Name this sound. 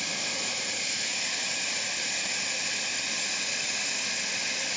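model jet turbine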